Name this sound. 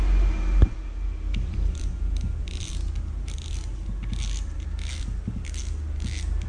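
fishing reel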